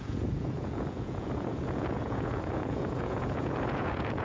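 Wind rushing and buffeting over the microphone of a moving vehicle, a steady loud rumble with the vehicle's running noise underneath.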